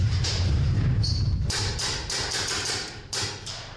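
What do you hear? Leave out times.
Paintball markers firing in rapid bursts, quick strings of sharp pops several times, with deep rumbling movement noise and muffled shouting in between.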